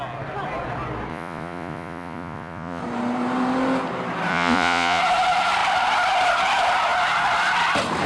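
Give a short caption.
Car engines revving and tyres squealing as cars race and drift, over several short clips in a row.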